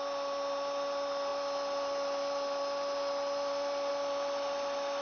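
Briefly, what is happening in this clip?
Spanish-language football commentator's long held "goooool" shout after a goal, one unbroken note held steady at full voice, over stadium crowd noise.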